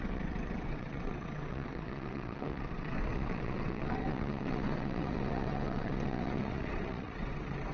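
JCB backhoe loader's diesel engine running steadily, heard close by. From about three seconds in it runs heavier and a little louder for some three seconds, then settles back to its earlier note.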